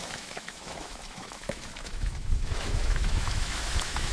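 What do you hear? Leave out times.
Wind buffeting the microphone.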